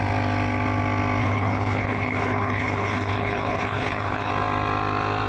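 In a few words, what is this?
car engine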